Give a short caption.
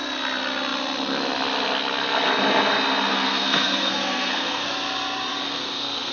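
Align T-Rex 600E Pro electric RC helicopter in flight: a steady motor whine and rotor noise.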